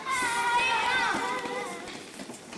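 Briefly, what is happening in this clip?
A group of young children talking and calling out at once, many high voices overlapping so that no words stand out.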